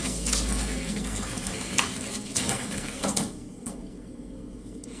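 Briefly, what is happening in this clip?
Kitchen tap running into a stainless steel sink as a fish fillet is rinsed under the stream, with light splashes and knocks from the handling.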